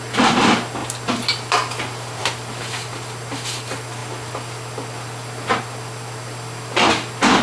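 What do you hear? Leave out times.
Clinks, taps and scrapes of stainless steel kitchen canisters, their lids and a measuring cup as brown sugar is scooped out.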